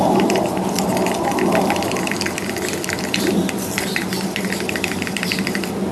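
Stir stick stirring thinned acrylic and enamel paint in a small plastic cup: faint, quick, irregular clicks and scrapes of the stick against the cup wall.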